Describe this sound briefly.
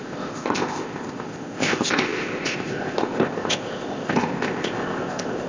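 Tennis rally on an indoor court.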